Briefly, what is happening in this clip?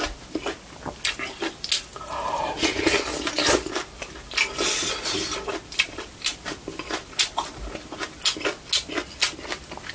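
Close-miked eating of rice in spicy pork-bone soup: wet chewing and smacking of the mouth, with many short sharp clicks from a spoon against the earthenware pot.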